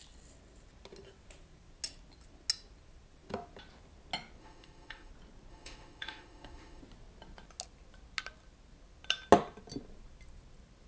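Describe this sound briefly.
Wooden spoon scraping and tapping against glass bowls, with scattered light clinks of glass as tomato paste and grainy mustard are spooned into a glass mixing bowl.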